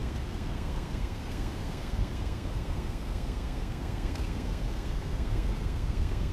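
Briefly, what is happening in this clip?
Steady rush of churning, foamy water.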